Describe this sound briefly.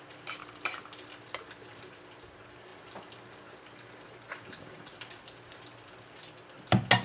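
Sweet and spicy sauce with vegetables simmering in a metal wok with a faint steady sizzle, while a ladle stirs it, knocking and scraping against the pan now and then.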